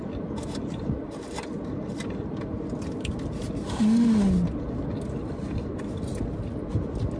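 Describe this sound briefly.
Close-up eating sounds: chewing a sub sandwich with small clicks and the scrape of a foam clamshell box, over a steady low rumble.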